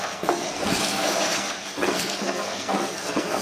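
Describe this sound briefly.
Vacuum cleaner sucking up paper confetti and small bits through a bare metal wand: a rush of air full of crunchy crackling and rattling as the pieces hit the tube.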